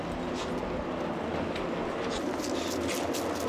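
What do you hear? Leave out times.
Steady rumbling noise.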